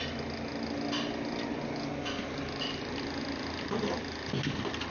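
Circuit board knocking and clicking against its sheet-metal chassis as it is handled. A few light clicks come first, then a sharp knock about four seconds in and a quick run of louder knocks just after.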